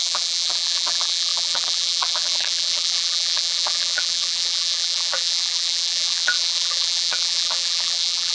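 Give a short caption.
Chopped onions, tomatoes and bell peppers sizzling in hot oil in an aluminium pot.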